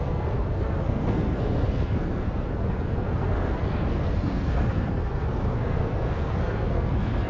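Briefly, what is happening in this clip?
Steady wind rumble on the microphone of a skier's moving camera during a downhill glide, with the hiss of skis sliding over snow swelling now and then.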